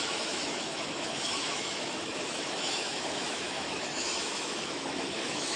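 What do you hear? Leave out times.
Nail and screw weighing-and-bagging line running.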